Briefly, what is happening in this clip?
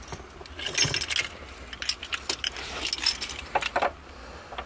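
Irregular metallic clicks and light rattles of an Opel Corsa B ignition lock cylinder being pushed and worked into its steering-column housing, with the retaining pin pressed down, not yet seating.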